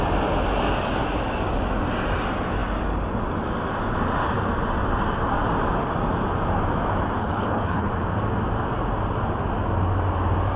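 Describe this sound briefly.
Mining haul truck's big diesel engine running as the truck drives past, under a steady rushing noise.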